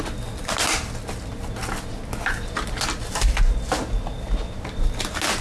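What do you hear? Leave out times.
Foil-wrapped trading card packs being handled and set down into stacks: crinkling foil with irregular sharp taps and clicks, and a few soft low thumps as packs land on the table.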